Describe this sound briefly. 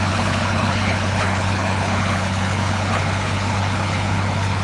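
Bulldozer's diesel engine running steadily, a deep even hum that holds one pitch with no revving.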